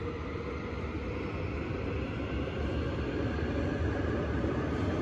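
AREX airport train at the platform, its electric running sound a steady rumble with a whine that rises slowly in pitch as it grows louder.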